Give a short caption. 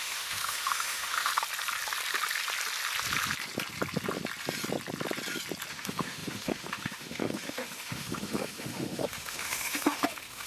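Pieces of sheep's neck sizzling as they fry in oil on a shallow black pan, with a metal spatula scraping and clicking against the pan as the meat is turned.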